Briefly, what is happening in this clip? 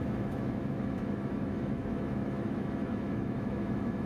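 Airbus A319 airliner in flight, heard from the cabin beside the wing: a steady roar of the jet engines and rushing air, with a few steady tones held above the drone.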